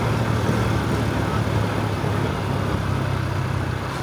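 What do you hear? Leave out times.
Honda Super Cub C125's single-cylinder four-stroke engine and exhaust under way.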